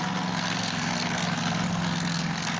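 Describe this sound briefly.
Mega mud truck's engine held at a steady high rev.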